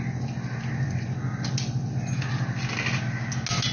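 Mustard seeds beginning to pop in hot ghee in a steel kadai: a few scattered sharp pops, more of them near the end, over a steady low hum.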